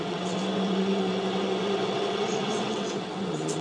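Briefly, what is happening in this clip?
Racing car engine from onboard lap footage, played back through computer speakers and picked up by a camera.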